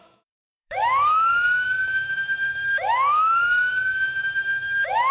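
Alarm siren warning of a radiation leak. It starts about half a second in as a rising whine that climbs and then holds, and it starts over about every two seconds, three times.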